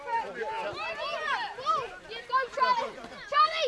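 Several voices shouting and calling over one another at a junior rugby match, with a loud shout near the end.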